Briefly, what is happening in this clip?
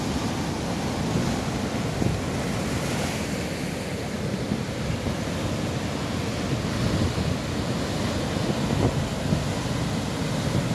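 Heavy surf of a rough sea breaking and foaming up the shore over rocks, a continuous rushing wash that swells and eases as the waves come in.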